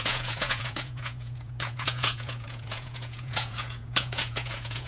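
Plastic IC shipping tubes of 74LS logic chips clattering and clicking against each other as they are shuffled and laid out by hand, irregular sharp knocks over a steady low hum.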